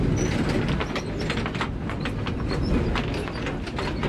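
Vintage Remodelado tramcar running on street track, heard from inside: a steady rumble from the motors and wheels, with quick irregular clicking and rattling from the wheels on the rails and the wooden body.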